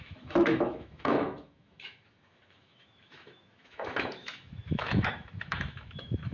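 Footsteps crunching and clattering over loose broken floor tiles and rubble, at a walking pace. There is a quiet pause about one and a half to three and a half seconds in, then steady steps again.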